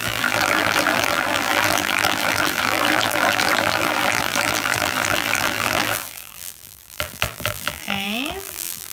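Stick blender running in thick soap batter for about six seconds, a steady motor hum with the churning of the batter, then switched off. A few sharp clicks follow near the end.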